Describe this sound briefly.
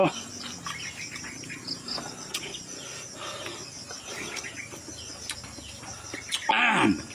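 Insects chirring steadily throughout.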